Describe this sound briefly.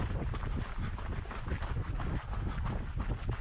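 Wind rumbling on the microphone of a camera carried by a runner, mixed with the footsteps of several people running on a dirt path.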